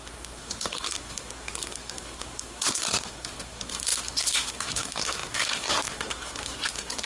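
Foil trading-card pack crinkling and tearing as it is ripped open by hand, in a run of short crackles with one louder rip about three seconds in.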